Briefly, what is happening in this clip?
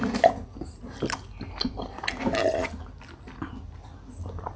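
Drinking water from a plastic cup: soft gulps, swallowing and mouth sounds.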